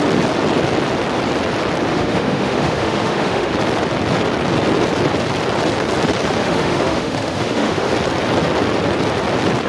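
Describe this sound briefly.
Vehicle travelling at road speed: a steady rush of wind and road noise.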